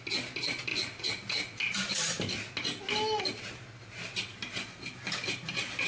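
Coconut meat being scraped out of a half shell with a hand scraper: a run of short, rasping strokes, about three a second.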